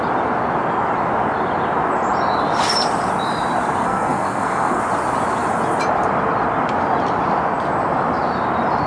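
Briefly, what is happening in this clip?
Steady outdoor rushing noise with small birds chirping now and then.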